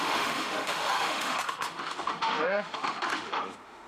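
Steel linkage of an orange manhole-frame repair rig working: a mechanical rumble, then a run of sharp metallic clicks and knocks in the middle, dying away near the end.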